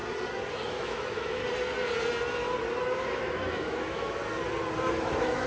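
A pack of 600cc micro sprint cars racing, their high-revving motorcycle engines overlapping and rising and falling in pitch as they go around. The sound grows a little louder near the end.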